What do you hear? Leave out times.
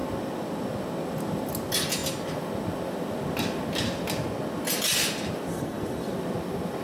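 Steady roar of a glassblowing studio's furnaces and exhaust fans, with a few sharp metallic clinks of tools against the steel marver table.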